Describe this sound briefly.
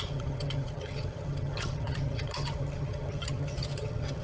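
Irregular light clicks and taps of hands and a small screwdriver handling parts inside an opened laptop, over a steady low hum.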